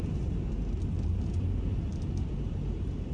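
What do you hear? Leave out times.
A car driving on a wet road: steady low engine and road rumble with tyre noise.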